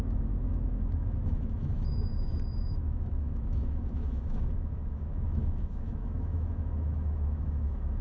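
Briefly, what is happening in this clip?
Truck running down the road, heard inside the cab: a steady low engine and road rumble.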